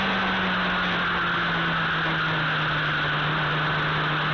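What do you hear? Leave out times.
Motorcycle engine heard from on board while riding.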